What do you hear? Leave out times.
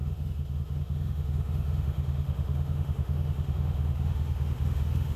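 A 1981 Yamaha XS650 Special II's parallel-twin engine kick-started.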